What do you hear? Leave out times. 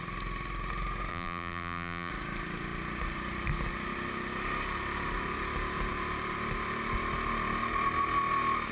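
Go-kart running at speed around a track, its motor pitch rising and falling through the laps.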